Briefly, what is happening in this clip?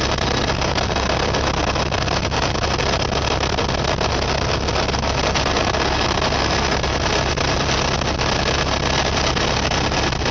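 Helicopter engine and rotor noise heard inside the cabin in flight: a loud, steady drone with a faint high whine running through it.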